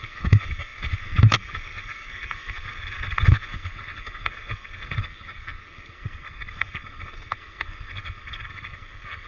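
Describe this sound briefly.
Mountain bike riding a forest dirt singletrack, heard from a GoPro on the rider: a steady rush of wind and tyre noise with frequent knocks and rattles as the bike goes over bumps.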